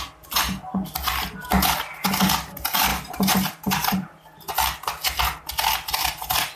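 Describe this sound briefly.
A spoon scraping the seeds and soft pulp out of a halved winter melon (wax gourd), in quick repeated strokes.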